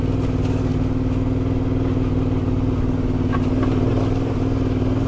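Yamaha Ténéré 700's parallel-twin engine running at steady, unchanging revs as the bike rides along a dirt track.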